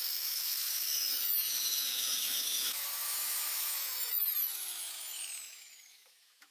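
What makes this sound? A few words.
angle grinder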